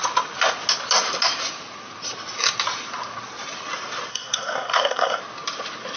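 Hard plastic model-kit parts clicking and tapping against each other as a plate is pushed into a 1/16 scale tank hull for a dry fit, with a softer scuffing of hands on the parts about two-thirds of the way through.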